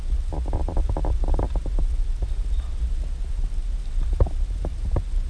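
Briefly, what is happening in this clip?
Spatula folding a soufflé mixture in a metal mixing bowl.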